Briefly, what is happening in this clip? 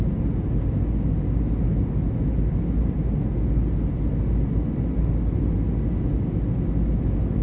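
Steady cabin noise of a jet airliner in flight, heard from a window seat: an even, deep rumble of engines and rushing air, with a faint steady high tone above it.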